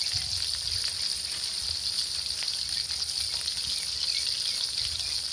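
Whole fish frying in hot oil in a wok: a steady sizzle with scattered small pops and crackles.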